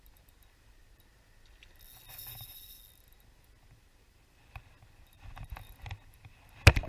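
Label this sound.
fishing reel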